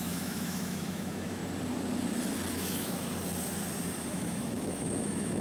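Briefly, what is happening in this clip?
Class 66 diesel-electric locomotive, with its EMD two-stroke V12, running as it moves slowly through the station with a freight train.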